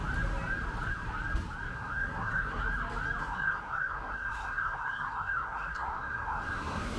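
Emergency vehicle siren in a fast yelp, a quick rising-and-falling wail about three times a second, that stops near the end, over a steady low background rumble.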